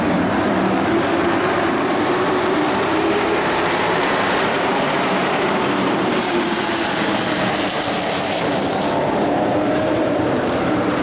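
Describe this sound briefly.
A pack of dirt-track race trucks racing, several engines running at once with overlapping notes that rise and fall as they go through the turns.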